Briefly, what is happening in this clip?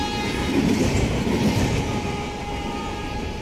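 LHB passenger coaches of an express train rushing past at speed: a steady rumble with wheel clatter over the rail joints, swelling each time a bogie passes.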